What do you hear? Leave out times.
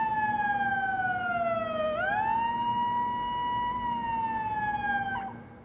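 Fanon MV6S megaphone's built-in siren, heard from about 100 metres away: a wailing tone that sweeps quickly up, holds.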